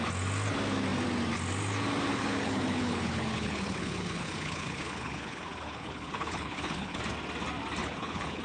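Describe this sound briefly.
Swaraj 855 FE tractor's three-cylinder 3478 cc diesel engine, fitted with the revised silencer. It is revved up and down in about four swells.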